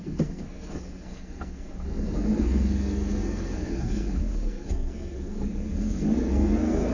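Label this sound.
car engine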